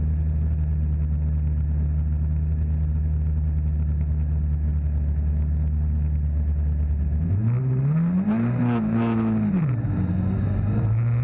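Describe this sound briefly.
Race car engine idling steadily.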